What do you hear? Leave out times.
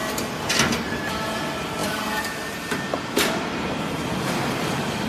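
Y83-500 hydraulic briquetting press running.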